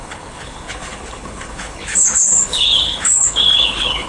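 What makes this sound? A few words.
bird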